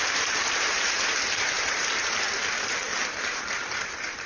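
Applause from a crowd, fading out slowly.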